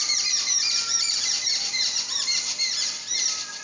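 Whiteboard marker squeaking against the board while a word is written, a rapid run of short high chirping squeaks that tails off near the end.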